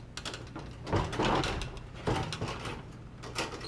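Wires being pushed and tucked into a sheet-metal high bay light fixture: light clicks and taps, with a longer scraping rustle about a second in.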